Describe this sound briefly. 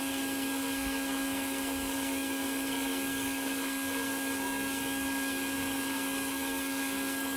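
A honeybee swarm buzzing in one steady, unbroken drone, with many bees in the air around the opened colony.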